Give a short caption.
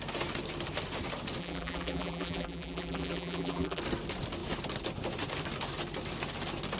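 Fishing boat's engine running steadily under wind and sea noise, with scattered short knocks.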